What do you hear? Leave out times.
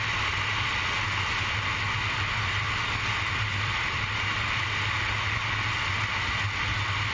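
Steady road noise of a car on the move: an even hiss over a low hum, with no change in pitch or level.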